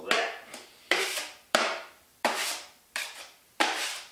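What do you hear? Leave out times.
Drywall knife scraping wet joint compound against the edge of a metal mud pan while loading it.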